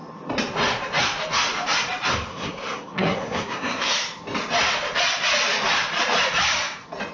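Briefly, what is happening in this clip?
Metal drywall knife scraping along the seam of a drywall patch in short, rough strokes.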